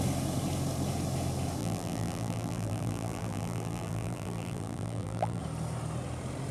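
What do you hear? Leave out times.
A jeep's engine running steadily as it drives away through floodwater, with the rush and splash of water thrown up by its wheels, both slowly fading.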